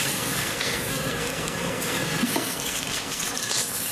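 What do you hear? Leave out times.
Steady street noise of traffic and a busy roadside food stall, with a few light knocks.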